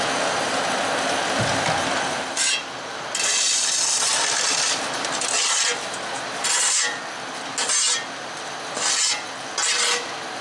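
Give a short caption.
Snow being cleared by hand from the ground: one long continuous scrape.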